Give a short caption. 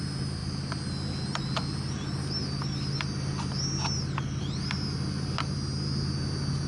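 Small quadcopter drone flying at a distance, its high motor whine wavering up and down in pitch as it is steered, over a steady low rumble. Scattered light clicks are heard.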